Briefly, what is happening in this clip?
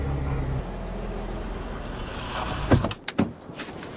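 A Subaru car running with a steady low hum.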